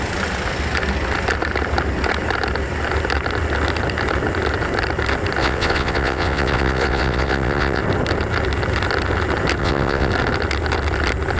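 Ride noise from a bicycle-mounted camera on a rough road: a steady low rumble of wind and rolling, with frequent irregular clicks and rattles as the bike jolts over the uneven surface.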